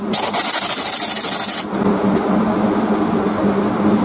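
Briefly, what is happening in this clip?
Two hissing blasts from a pressurized nozzle.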